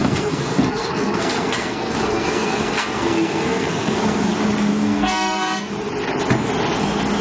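Mining rope shovel dumping rock into a haul truck, with loud steady machinery noise and rock pouring into the truck bed, and a short horn toot about five seconds in.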